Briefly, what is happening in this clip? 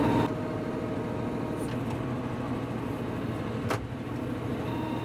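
John Deere 5075E tractor's diesel engine running steadily while it works its front loader in soil.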